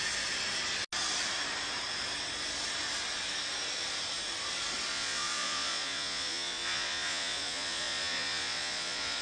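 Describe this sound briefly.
Steady machinery noise on a steel grating factory floor.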